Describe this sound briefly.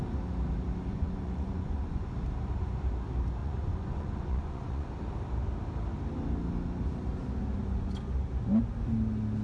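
Porsche 911 (992) flat-six engine heard from inside the cabin while driving on a racetrack, over steady road and tyre rumble.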